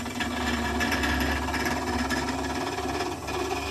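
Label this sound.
wood lathe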